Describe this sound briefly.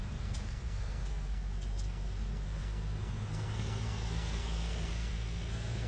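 Street ambience with a steady low rumble.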